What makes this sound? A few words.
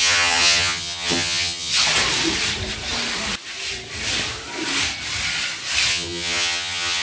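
broom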